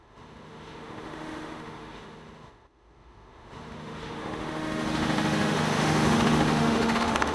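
Tractor engine running steadily while pulling a tillage implement through cornstalk ground, with the rush of soil and residue over the tool. It comes in two stretches: the first fades in and dies away about two and a half seconds in, and the second builds up and grows louder toward the end.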